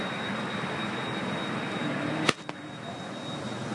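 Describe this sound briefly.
Motorbikes riding through floodwater on a street, a steady wash of engine and water noise.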